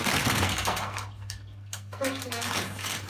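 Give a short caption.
Plastic snack wrappers crinkling and rustling as packages are handled in and around a cardboard box.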